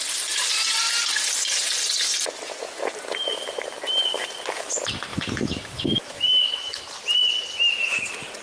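Food sizzling and crackling as it fries in a wok, stirred with chopsticks, for the first two and a half seconds. Then it cuts to quieter sound with scattered clicks and a series of short high chirps repeating about every half second.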